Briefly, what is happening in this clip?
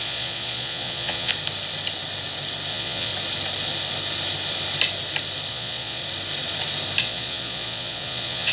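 Steady hissing background noise with a low hum underneath, unbroken throughout. A few sharp clicks of metal knitting needles knocking together stand out at irregular moments as stitches are worked.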